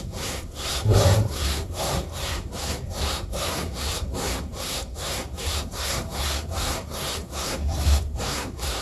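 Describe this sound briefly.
Aluminium cylinder head of a Kawasaki FH721D V-twin being lapped by hand on wet sandpaper: steady, rhythmic back-and-forth rasping strokes of metal over grit as the badly warped gasket face is ground flat.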